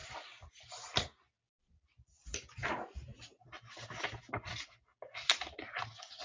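Rustling and handling noises close to the microphone, in four or so irregular bursts with a few sharp clicks.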